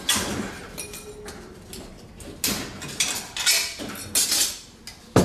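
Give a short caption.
Irregular metallic clinks, knocks and short scrapes as tools and fittings are worked on the cut copper pipe end of a baseboard radiator.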